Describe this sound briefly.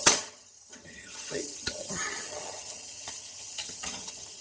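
Fish and vegetables sizzling on a wire grill over glowing embers: a steady hiss with scattered crackles and clicks.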